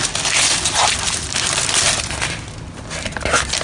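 Paper rustling and crinkling as the pages of a handmade junk journal are turned by hand, busiest in the first two seconds, with a few light clicks near the end.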